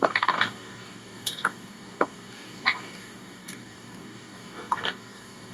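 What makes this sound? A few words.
signing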